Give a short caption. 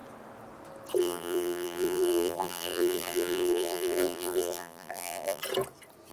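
Piloncillo syrup poured from a small clay pot into a clay pitcher of water.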